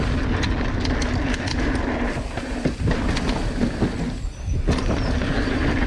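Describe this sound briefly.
Mountain bike descending a dry dirt trail: steady tyre roar and rattling of the bike over the ground, mixed with wind buffeting the camera microphone.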